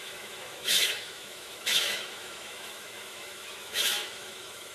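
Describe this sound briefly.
Idling steam equipment.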